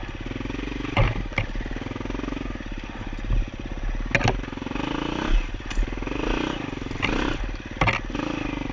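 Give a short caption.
Dirt bike engine revving up and down over and over as the rider works the throttle along a rough trail, with occasional sharp knocks and clatter.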